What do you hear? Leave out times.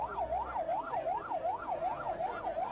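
A siren sounding in a fast yelp.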